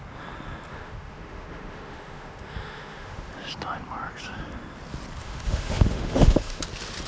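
Rustling footsteps in dry leaf litter, with two loud thumps about six to six and a half seconds in.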